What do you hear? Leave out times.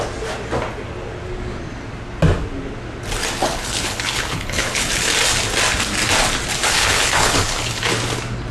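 A stack of baseball cards being handled and flipped through by hand.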